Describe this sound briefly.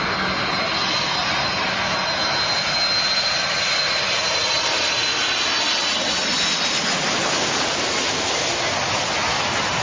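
A jet airplane passing low overhead.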